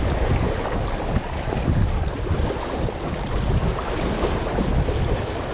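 Gusty wind rumbling on the microphone over small waves washing around rocks at the water's edge.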